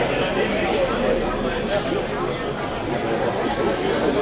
pavement in front of the gallery baba berlin, opening of an exhibition, people talking
the city, the country & me: july 3, 2009